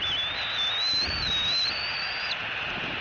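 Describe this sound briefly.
Bald eagle nestling giving thin, high whistling begging calls while being fed.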